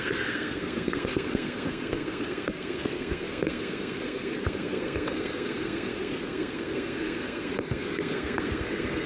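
Z scale model train of diesel locomotives and tank cars running on its track: a steady low whir, with a handful of sharp clicks, a couple about three seconds in and three more near the end.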